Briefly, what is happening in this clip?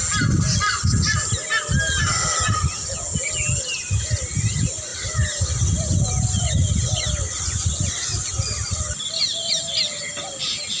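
Outdoor scrubland ambience: assorted birds calling over and over above a steady high insect drone.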